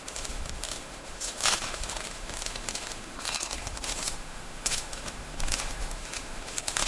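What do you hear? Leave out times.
Sealed foil trading-card pack crinkling and tearing as it is lifted out of its cardboard box and ripped open by hand, with a string of scattered crackles and clicks.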